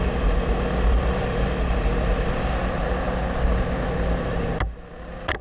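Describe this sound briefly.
Dirt bike engine running steadily while riding, with wind buffeting the microphone.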